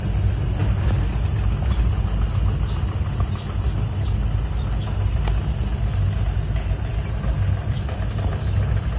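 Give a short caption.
Steady high-pitched insect chorus.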